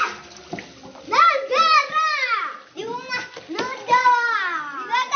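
Young children's high-pitched squeals and laughter in several rising-and-falling cries, with water splashing in a shallow paddling pool.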